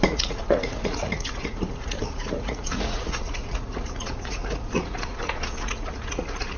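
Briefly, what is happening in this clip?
Close-miked eating: wet chewing and slurping of noodles and meat, with scattered small clicks of chopsticks against bowls and dishes, over a steady low electrical hum.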